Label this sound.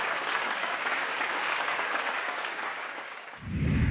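applause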